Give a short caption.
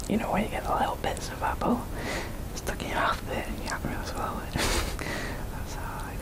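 A man whispering quietly.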